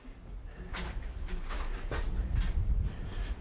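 Handling noise and wind rumble on a hand-held camera's microphone as the camera is swung round: a low rumble that builds toward the middle, with scattered knocks and rustles.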